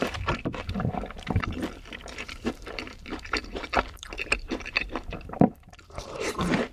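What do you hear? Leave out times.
Close-miked ASMR eating sounds of a person chewing mouthfuls of black bean sauce noodles and fried chicken.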